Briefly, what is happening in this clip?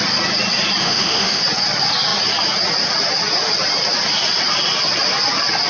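Steady high-pitched insect chorus.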